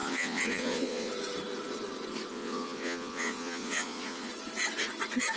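Robot vacuum cleaner running with a steady hum, with scattered short clicks and scrapes, clustered near the start and near the end.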